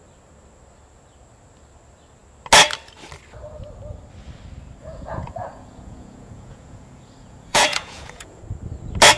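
Rossi Sport 4.5 mm break-barrel air rifle firing pellets: a sharp crack about two and a half seconds in and two more near the end, the last two about a second and a half apart. Faint clicks and rustles come between the shots.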